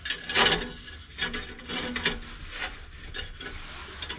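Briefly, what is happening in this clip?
Thin wire being bent and twisted by hand into candle supports inside a terracotta flower pot, scraping and rubbing against the clay, with a few sharper knocks.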